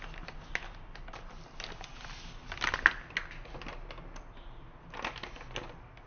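Plastic packet of muffin-powder pancake mix crinkling and rustling as it is handled. The loudest cluster of crackles comes about two and a half seconds in, with a few scattered clicks after it.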